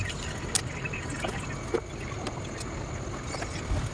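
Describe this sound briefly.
Handling noise from working woven rattan cane webbing on a wooden chair seat: a few scattered light clicks and knocks.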